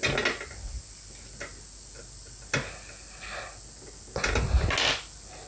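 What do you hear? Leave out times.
Small metal parts of an opened rotary volume-control potentiometer being handled on a workbench: a few sharp clinks and rattles.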